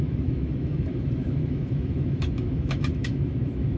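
Steady low rumble of airliner cabin noise from the jet engines and airflow, heard inside the cabin. A short run of four small clicks comes about two and a half seconds in.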